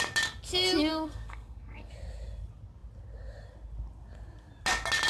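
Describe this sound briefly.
Metal aerosol spray can clattering onto concrete after being flipped.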